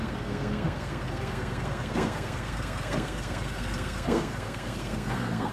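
Vehicle engine idling steadily, with a few short knocks, then starting to rev up in rising pitch near the end.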